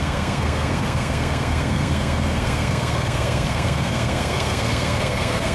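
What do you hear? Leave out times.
Several motorcycle engines idling.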